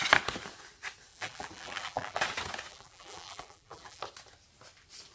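Stiff paper card being handled and folded open: scattered rustles and light taps, the sharpest near the start.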